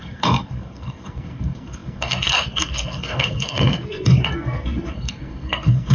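Metal fork scraping and clicking against a plate as it mashes and stirs a thick paste, in irregular strokes.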